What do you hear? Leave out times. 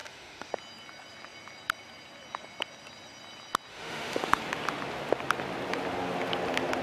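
Steady rain falling, with drops ticking sharply close to the microphone.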